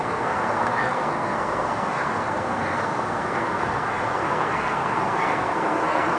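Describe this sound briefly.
A flock of whooper swans calling, a steady chorus of many overlapping calls.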